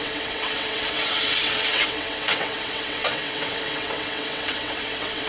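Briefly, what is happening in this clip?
Thin wood veneer sheet rustling and scraping as it is handled and rubbed down onto a speaker cabinet, in irregular bursts with crisp crackles.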